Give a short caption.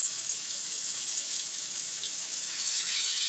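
Slices of hickory smoked ham sizzling faintly as they fry in a skillet, with a couple of light knocks as the pieces are turned.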